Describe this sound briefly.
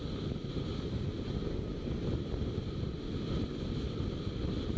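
Wind rumbling steadily and heavily on the microphone of a camera on a moving motorcycle, with the bike's running and road noise mixed in beneath it.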